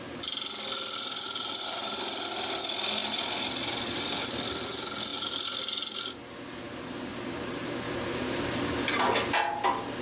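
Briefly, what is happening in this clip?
A turning tool cutting the inside of a spinning Siberian elm and red epoxy resin bowl on a wood lathe.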